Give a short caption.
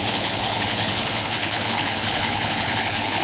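Engine-driven grain auger running steadily, carrying shelled corn up into a grain bin, with a constant low hum.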